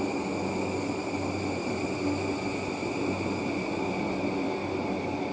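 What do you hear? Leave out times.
Electric train running at a station: steady running noise over a low hum.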